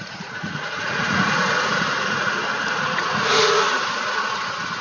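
Open-top safari jeep's engine running as it drives slowly over bare rock, getting louder about a second in as it pulls closer, with a brief squeak about three and a half seconds in.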